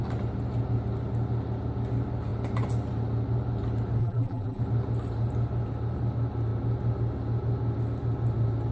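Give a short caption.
A dog eating dry kibble from a ceramic bowl.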